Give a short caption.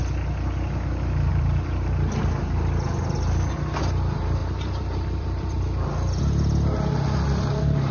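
Cormidi tracked mini skid steer's engine running steadily.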